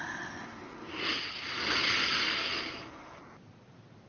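A woman's slow, deep breath taken right at a studio microphone, a soft rush of air lasting about two seconds from about a second in: one of the deep releasing breaths of a guided breathing meditation.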